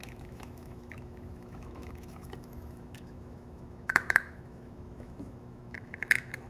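Plastic coral shipping bags being handled in a bucket: faint crinkling and clicks, with two short louder bursts of crackling about four and six seconds in, over a low steady hum.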